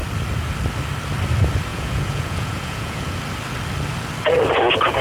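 A low, uneven rumble of wind and pad ambience on the launch-pad feed before the Soyuz is fuelled for lift-off, with a faint steady hum tone. Near the end comes a short, muffled burst that sounds like radio chatter.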